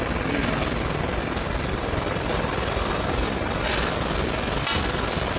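Snooker cue tip striking the cue ball, one sharp click about four and a half seconds in, over a steady low hum of the arena.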